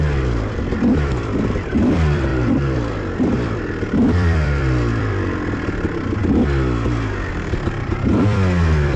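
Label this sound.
dirt bike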